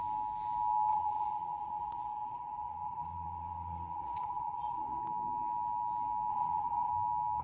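Emergency Alert System attention signal from a television: the steady two-tone alarm (853 and 960 Hz together) holding for nearly eight seconds, then cutting off sharply. It signals that an emergency alert, here a severe thunderstorm warning, is about to be broadcast.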